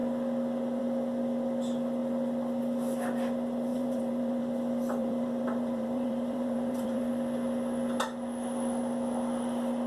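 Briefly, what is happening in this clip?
A steady, loud electrical appliance hum with a fixed low pitch.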